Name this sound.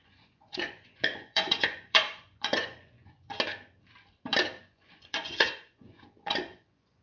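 spoon in pot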